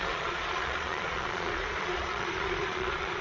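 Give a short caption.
Class 172 Turbostar diesel multiple unit running slowly along the platform past the listener: a steady diesel engine and wheel noise.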